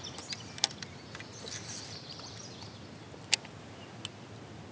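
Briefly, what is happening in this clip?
Water sloshing and trickling off a kayak paddle, with scattered sharp knocks and clicks. Birds chirp in short high trills several times in the background.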